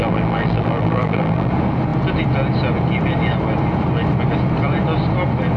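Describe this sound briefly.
Steady drone of a Boeing 737-500's CFM56-3 turbofans and the airflow around the fuselage, heard inside the cabin during the climb.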